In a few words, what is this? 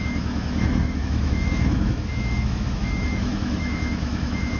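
truck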